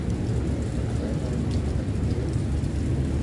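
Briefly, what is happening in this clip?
Steady low rumbling noise with a faint hiss over it and no distinct events.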